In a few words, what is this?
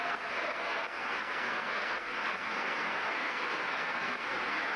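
audience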